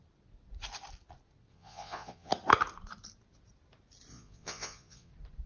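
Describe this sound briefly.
Close-up handling of slime add-ins: a run of separate crackles, taps and rustles from plastic containers and squeeze bottles, and glitter and sequins being sprinkled onto a tray of slime.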